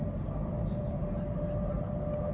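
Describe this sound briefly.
Interior running noise of a high-speed train carriage in motion.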